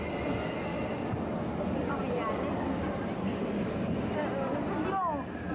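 Steady low rumble of a dark-ride boat gliding along its water channel, under a murmur of many people's voices. A short falling tone comes near the end.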